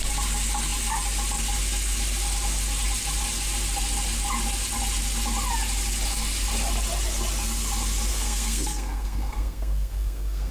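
A steady high hiss, like water running from a tap, that stops suddenly about eight and a half seconds in, with a few faint short high sounds over it.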